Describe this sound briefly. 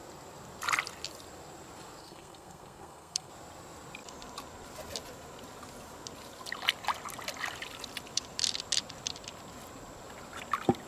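Wet freshwater pearls clicking against each other as they are picked out of mud and gathered in a cupped hand, in scattered single ticks and a handful of short clattering, trickling clusters. Underneath is the steady hiss of the river.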